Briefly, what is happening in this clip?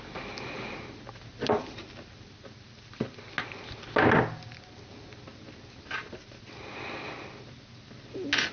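Hands working a stripped radial wire and a small fork connector on a workbench, with tools handled and set down: scattered clicks and knocks with soft rustling between.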